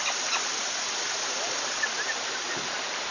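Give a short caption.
Steady rushing noise like running water.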